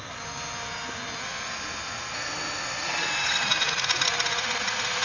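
Worx Switchdriver dual-chuck cordless drill boring a twist bit through thick-gauge steel flat bar, the motor running under load with the bit grinding into the metal. It grows louder about halfway through, with a rapid chatter near the end as the bit bites deeper.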